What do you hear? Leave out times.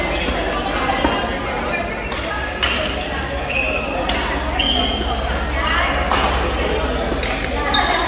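Badminton rally in a large sports hall: sharp racket strikes on the shuttlecock come at irregular intervals, mixed with brief squeaks of court shoes, over the chatter of voices in the hall.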